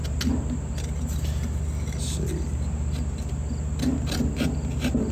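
The small saw blade of a Victorinox Hiker Swiss Army knife cutting into a damp, weathered board, making a series of short rasping strokes at an uneven pace.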